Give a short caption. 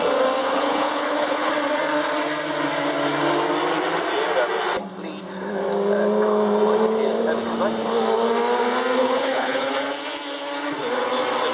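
Road-racing motorcycles accelerating hard out of a bend one after another, each engine revving up and rising in pitch through the gears.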